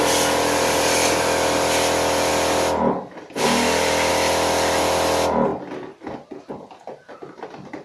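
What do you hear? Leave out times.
Rechargeable electric spray pump running with a steady hum and the hiss of water spraying from its wand onto an air-conditioner's indoor coil during a cleaning wash.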